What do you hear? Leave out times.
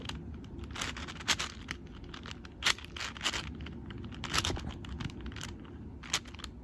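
X-Man Shadow V1 M 6x6x6 speedcube, lubricated with Silk, being turned fast by hand: rapid clattering clicks and scrapes of the plastic layers, in bursts with short pauses between.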